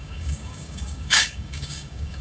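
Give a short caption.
Sheets of paper being handled and laid down on a heat press pad.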